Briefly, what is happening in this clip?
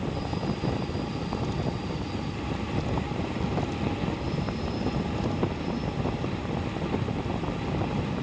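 Steady wind rumbling over the camera microphone on a bicycle coasting downhill at about 30 mph. A faint high-pitched whine comes and goes on top.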